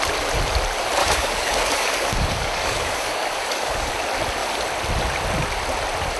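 Shallow stony river running, a steady rush of water, with gusts of wind buffeting the microphone.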